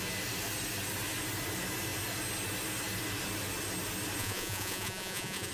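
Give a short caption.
MQ-8B Fire Scout unmanned helicopter running on deck: its Rolls-Royce 250 turboshaft engine and rotors give a steady high whine over an even rushing noise.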